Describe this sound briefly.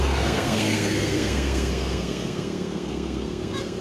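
Highway traffic, heavy trucks and motorcycles driving past one after another.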